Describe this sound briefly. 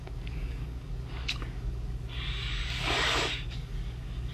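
A person sucking a fizzy sour hard candy close to the microphone: wet mouth clicks and smacks.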